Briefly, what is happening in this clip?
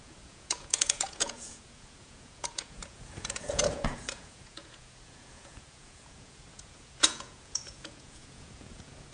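Click-type torque wrench ratcheting in short runs of rapid clicks as the stainless bolts of an Olds 455's oil filter housing are tightened to 35 foot-pounds, with a few single sharper clicks between the runs.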